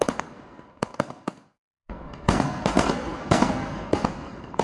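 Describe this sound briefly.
Fireworks display: shells bursting in quick succession, each a sharp bang with an echoing tail, often several overlapping.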